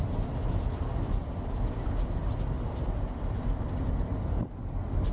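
Steady low rumble and rushing noise of a moving vehicle, heard from on board, dipping briefly near the end.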